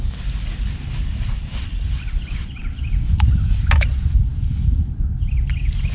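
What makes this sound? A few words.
wind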